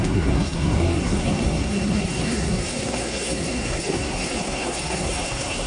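Steady jet aircraft noise: a low rumble with several steady high-pitched whining tones over it, and wind on the microphone.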